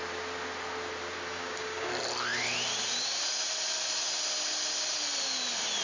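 Festool OF 2200 plunge router switched on about one and a half seconds in. Its whine rises quickly to full speed, runs steadily for about three seconds, then falls away as it is switched off and spins down near the end. A shop fan hums steadily underneath.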